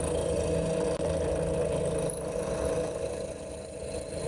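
Bench drill press running steadily as its bit drills through a thin sheet-metal bracket.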